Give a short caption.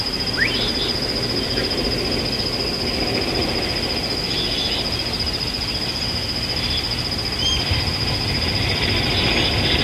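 Outdoor wildlife ambience: scattered short bird chirps over a steady high-pitched whine and a low, even background rumble.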